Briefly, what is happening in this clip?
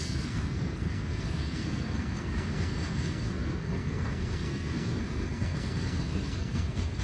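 Loaded covered hopper cars of a long freight train rolling past: a steady, loud rumble and clatter of steel wheels on the rails, with a few brief high squeals.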